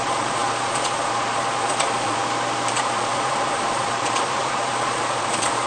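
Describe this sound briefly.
Computer mouse button clicking.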